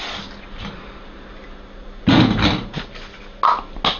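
An aerosol can of K&N air-filter oil hisses as it sprays and cuts off about half a second in. After a pause come about four sharp knocks and clicks from handling the can and its plastic cap; the first, a little after two seconds, is the loudest.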